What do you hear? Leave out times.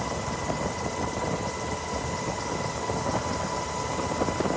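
Coast Guard helicopter in flight heard from inside the cabin: a steady, loud rotor and engine noise with a constant high whine running through it.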